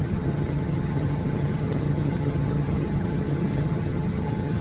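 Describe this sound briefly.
Steady cabin noise inside a Boeing 787-9 airliner on final approach, flaps fully extended and landing gear down: a low, even rush with a faint steady tone running through it.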